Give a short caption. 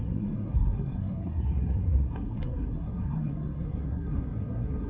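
Airbus A319 taxiing, heard from inside the cabin: steady low rumble of the jet engines and rolling gear, with a few faint steady whining tones on top.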